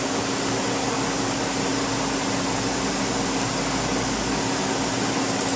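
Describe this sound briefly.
A fan whirring steadily, with a low hum underneath.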